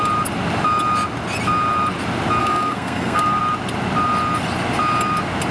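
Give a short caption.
Back-up alarm beeping steadily at one high pitch over the constant diesel drone of a Liebherr 946 crawler excavator working, with a few scattered knocks.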